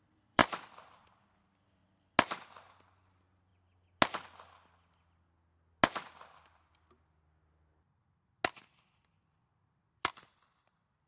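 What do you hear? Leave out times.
Ruger PC Carbine firing 147-grain 9mm subsonic rounds.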